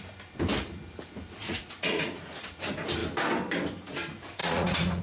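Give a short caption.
Knocks, clunks and rattles of a work light and its stand being handled and moved into place.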